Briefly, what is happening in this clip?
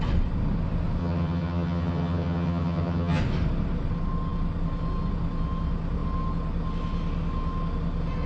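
Heavy diesel engines of lorries and container-handling machines running steadily.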